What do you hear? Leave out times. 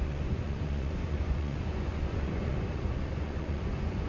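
Steady low rumble of a car travelling at speed, heard from inside the cabin: engine and tyre-on-road noise, with a few brief knocks from bumps in the road.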